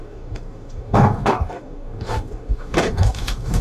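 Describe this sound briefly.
Shrink-wrap being peeled off a sealed trading card box.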